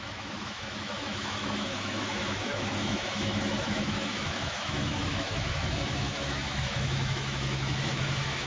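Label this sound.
diesel pickup truck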